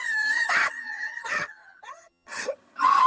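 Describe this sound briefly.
A high-pitched voice wailing in long drawn-out cries.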